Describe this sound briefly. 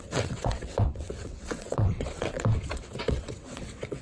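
Handling noise as a crocheted yarn sneaker is worked onto a hollow plastic mannequin foot: irregular rustling and rubbing of yarn against plastic, with light knocks.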